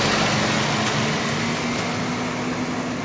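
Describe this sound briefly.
Heavy diesel vehicle's engine pulling away and driving past.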